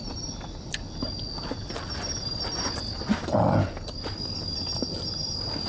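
Crickets chirping steadily, with a few light clicks of chopsticks and tableware and a brief low voice sound a little past the middle.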